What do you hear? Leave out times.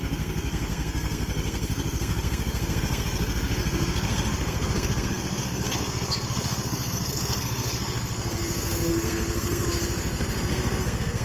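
1953 John Deere 40 tractor's two-cylinder engine running steadily under load while driving a bush hog rotary cutter through tall grass.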